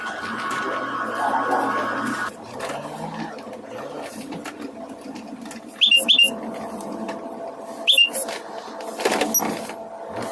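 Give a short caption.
Car tyres squeaking on the smooth, painted floor of an underground car park while driving slowly.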